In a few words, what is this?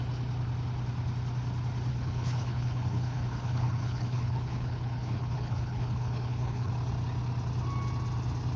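diesel truck engine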